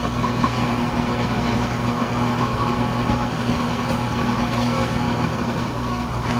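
Steady low hum with a faint hiss underneath: background room noise, with no distinct events.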